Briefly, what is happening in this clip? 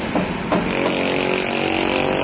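City road traffic, cars and motorcycles passing steadily.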